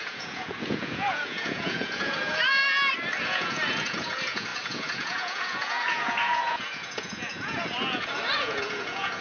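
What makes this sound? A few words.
crowd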